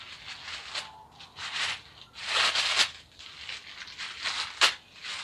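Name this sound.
dry leaves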